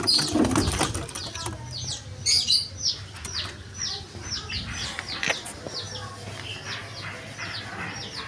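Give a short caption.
A group of chicks peeping continuously: rapid, short, high peeps that each slide downward in pitch.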